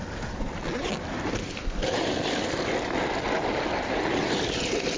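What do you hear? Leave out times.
Steady wind noise on the microphone, with scraping and rustling as a backpack is unzipped and rummaged through.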